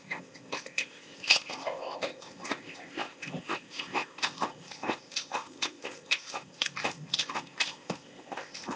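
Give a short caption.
Close-miked eating.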